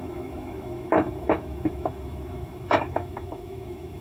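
Round plastic fridge-type magnets clicking and tapping as they are handled and set onto a whiteboard: a sharp click about a second in and another near three seconds, each followed by a few fainter taps.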